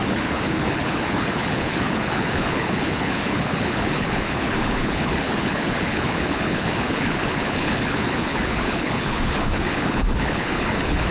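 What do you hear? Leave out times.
Steady rushing of a waterfall and the whitewater rapids below it.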